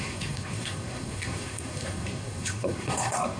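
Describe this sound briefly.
Someone eating rice by hand from a steel bowl: quiet chewing and mouth sounds.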